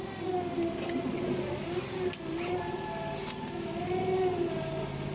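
A motor or engine running steadily, its pitch wavering slowly up and down. A few sharp clicks sound about two to three and a half seconds in.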